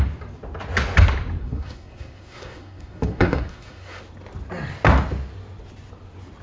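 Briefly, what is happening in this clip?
Front door being shut and its lock worked: a series of knocks and thuds.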